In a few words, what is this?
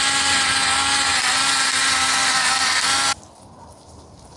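pepper grinder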